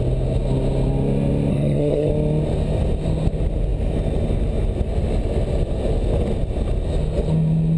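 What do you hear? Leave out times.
Open-top sports car's engine heard from the cockpit while lapping a circuit: its note climbs through the revs, drops back and climbs again as the car accelerates through the gears and eases off for corners.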